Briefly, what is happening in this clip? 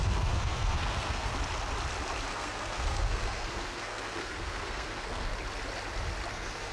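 River water flowing with a steady rushing sound.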